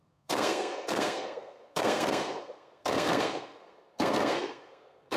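CZ Bren 805 PS1 5.56mm pistol fired with its muzzle brake, a string of about nine semi-automatic shots, mostly in quick pairs roughly a second apart. Each shot is sharp and trails off in a long echo.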